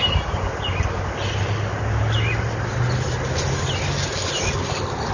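Lure-coursing machine's motor running as it drags the line and lure across the turf, a low hum that rises a little in pitch and is loudest mid-way. Birds chirp in the background.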